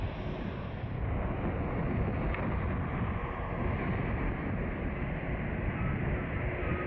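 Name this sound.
jet engine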